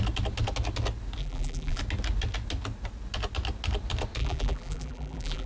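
Typing on a computer keyboard: quick runs of keystrokes with brief pauses between them.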